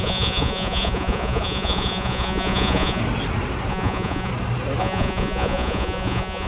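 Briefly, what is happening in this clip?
Street noise of idling vehicle engines with people talking in the background.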